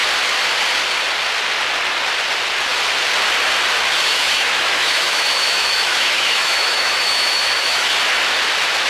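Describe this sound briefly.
Steady rushing hiss, like static or jet-engine noise, with a faint high-pitched whistle coming and going.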